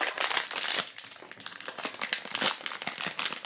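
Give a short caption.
Foil blind-box bag being crinkled and opened by hand: an irregular run of sharp crackles.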